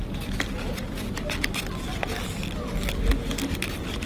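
Stiff folded paper rustling and crinkling under the fingers as origami panels are pushed into their pockets and locked, with scattered small clicks and crackles.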